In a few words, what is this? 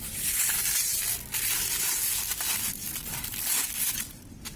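PVC pipe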